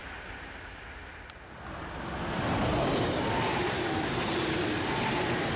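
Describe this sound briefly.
Berlin S-Bahn electric train passing on the tracks: a dense rail rumble and hiss that swells and fades.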